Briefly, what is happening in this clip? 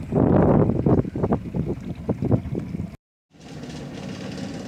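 A Farsund sloop's engine running steadily while the boat moves slowly, still working after 30 years laid up ashore.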